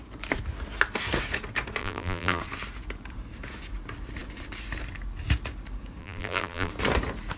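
Pages of an old paper fanzine being handled and turned: irregular, dry paper rustles and crinkles.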